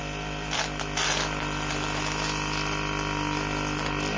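Desoldering gun's vacuum pump running with a steady hum while it sucks solder off the circuit-board pads, with brief hissing about a second in.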